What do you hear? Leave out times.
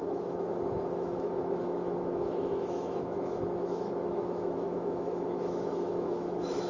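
A stationary Shinano Railway 115 series electric train humming steadily at a few fixed pitches, with a few faint clicks.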